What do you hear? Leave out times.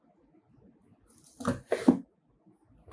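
Cardboard packaging inserts and paper being handled: short scrapes, rustles and knocks as flaps and dividers are pushed and lifted.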